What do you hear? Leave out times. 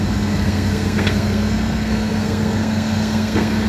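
Hitachi Zaxis 210LCH excavator's Isuzu diesel engine running at a steady working speed as it digs, a constant drone.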